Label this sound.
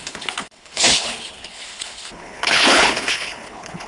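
cannon blasts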